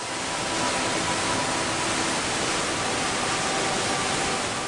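Steady, loud rush of a waterfall in an aquarium exhibit, water pouring and splashing without a break.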